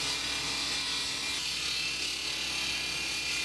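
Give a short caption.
Power saw running under load: a steady high-pitched whine with a harsh hiss.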